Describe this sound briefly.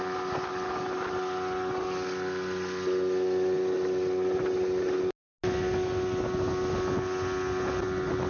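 A steady engine drone that holds one pitch throughout, with wind noise on the microphone.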